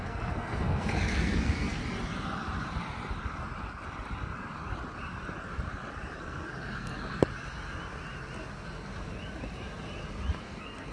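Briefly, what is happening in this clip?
Night chorus of coquí frogs, many small repeated chirping calls over a steady wet-night din.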